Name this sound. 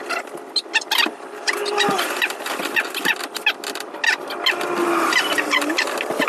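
handling noise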